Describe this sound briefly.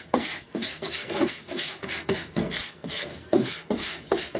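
Steel card scraper worked by hand in quick, repeated strokes along the curved wooden arm of a saw frame, a dry scraping and rasping on wood. In places the strokes come so fast they run together into an even scrape.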